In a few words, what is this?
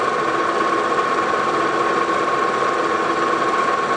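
lathe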